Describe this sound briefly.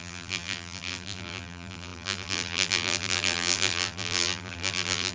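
Irregular rustling and crackling as seasoning is shaken from a packet into a pot of mussels on a gas stove, over a steady low hum.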